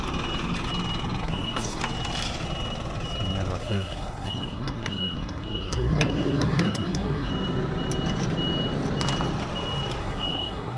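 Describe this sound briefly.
A vehicle reversing alarm beeping steadily with high, evenly spaced beeps over a heavy engine running low. Scattered knocks and clatter come and go.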